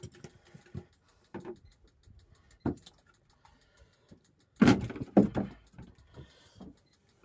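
Handling knocks on a small wooden boat while a just-caught small snapper is unhooked from a handline: scattered clicks and light knocks, then a cluster of loud thumps about four and a half seconds in.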